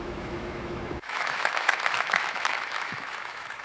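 An audience applauding, starting abruptly about a second in and slowly thinning out toward the end. Before it, a steady hum.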